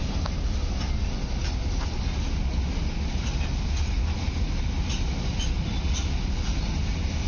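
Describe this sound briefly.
Freight train of BOXN open-top wagons rolling past, a steady rumble with the wheels clicking and clanking over the rail.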